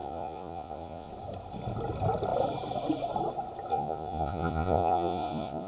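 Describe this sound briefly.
Underwater sound of scuba breathing through a regulator.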